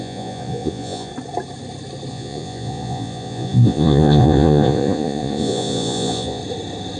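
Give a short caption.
Scuba diver's open-circuit regulator underwater.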